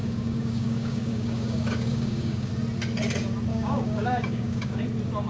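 Food sizzling on a hot teppanyaki griddle over a steady low hum, with a couple of short clicks. Faint voices in the background.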